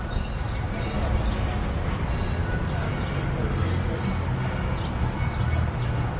stairs to the riverfront from Koroška cesta, Maribor, Slovenia - local ambiance with cafe and bridge
from this vantage point overlooking the river, sounds from the local housing estate, the café within it, and traffic from the bridge over the river in the distance were all audible
16 June 2012